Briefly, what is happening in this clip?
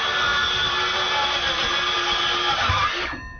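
Electric circular saw cutting into a chipboard floor panel, its motor whining steadily under load.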